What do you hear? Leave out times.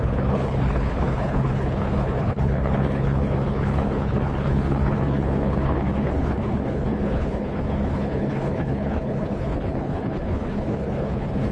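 Airbus H125 single-engine turboshaft helicopter running at power for a vertical takeoff.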